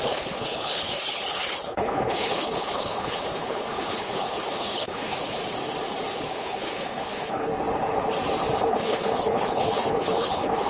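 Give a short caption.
Wood lathe running with a steady hum while a hand-held tool and abrasive scrape against the spinning wooden vase.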